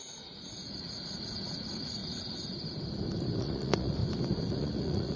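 Campfire of burning sticks crackling, with one sharp pop about three and a half seconds in, over a steady chorus of crickets.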